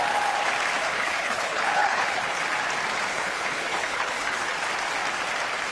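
Audience applauding steadily at the end of a performance, with a few brief pitched calls over the clapping near the start.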